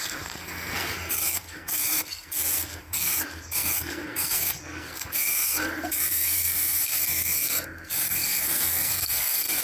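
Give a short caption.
Aerosol spray-paint can hissing in repeated short bursts.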